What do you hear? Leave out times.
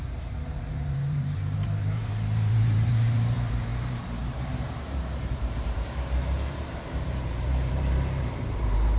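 City bus passing along a wet street.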